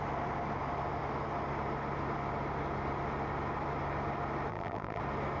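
Cessna 170A's six-cylinder Continental engine and propeller running steadily, heard from inside the cabin as a constant low drone.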